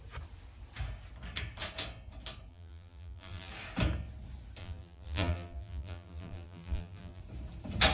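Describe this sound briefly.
Scattered clicks and knocks of a black steel MOLLE shelf and its star-shaped knobs being handled and hand-tightened against a metal MOLLE panel, a few of the knocks louder than the rest, over a low steady hum.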